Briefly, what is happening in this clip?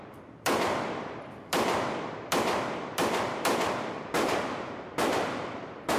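Semi-automatic pistol fired about twenty times, each shot echoing and fading in the indoor range.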